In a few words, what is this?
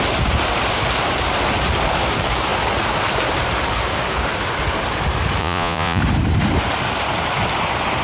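fountain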